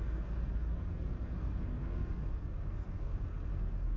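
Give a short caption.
Car driving along, a steady low rumble of engine and road noise.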